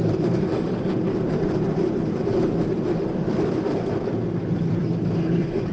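Family roller coaster train rolling along its track, a steady rumble of the wheels with a humming tone that comes and goes.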